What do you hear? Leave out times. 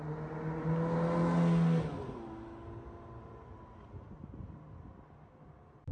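Ferrari F430 Scuderia's V8 engine accelerating past on the street.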